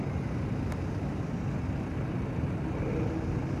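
Steady background noise with no clear pitch, even in level throughout, with one faint click about a second in.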